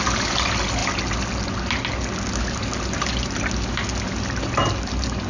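Coconut milk pouring from a plastic bowl into a pan of fish curry, scraped out with a spatula. It is faint, with three light clicks from the spatula against the bowl.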